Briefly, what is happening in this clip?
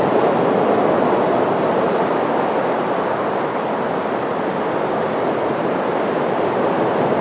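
Sea surf washing steadily onto a sandy beach, swelling and easing slowly as the waves come in.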